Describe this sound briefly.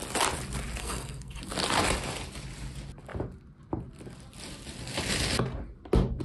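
Unboxing handling noise: plastic wrapping and packaging crinkling and tearing, with sharp clicks and knocks from a white plastic gouache palette case being handled.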